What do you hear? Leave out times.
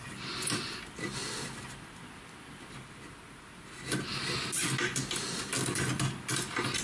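Plastic cable ties being drawn tight around a wiring harness inside a metal instrument chassis.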